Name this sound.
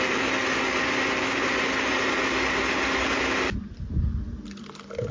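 blender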